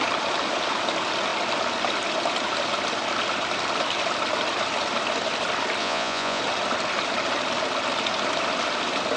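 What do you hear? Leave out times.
Steady rush of running water from a garden water feature, even and unbroken.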